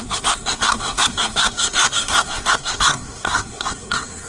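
Knife's squared 90-degree spine scraping fatwood into fine shavings, in quick, short strokes about four a second. About three seconds in, the strokes thin to a few fainter scrapes and stop.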